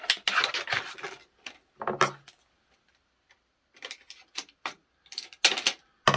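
Stiff plastic clamshell packaging crackling as it is worked open, then metal kitchen shears clicking and clacking as they are handled, with a few sharp clicks near the end.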